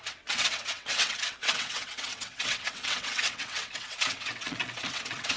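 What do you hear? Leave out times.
Aluminium foil crinkling continuously as hands press and fold it down over the rim of a baking dish, a dense, irregular crackle.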